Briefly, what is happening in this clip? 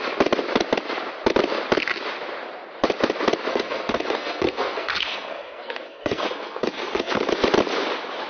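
Fireworks display: a few sharp aerial shell bursts, a short lull.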